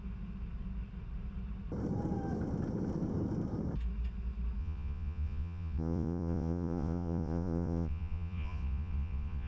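Rescue boat's engine running under way, with wind and water rushing past. The mix of low rumble and hiss shifts abruptly about every two seconds.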